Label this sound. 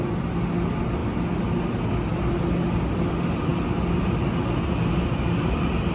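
electric train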